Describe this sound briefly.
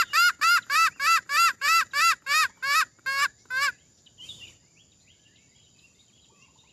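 Junglefowl lure call.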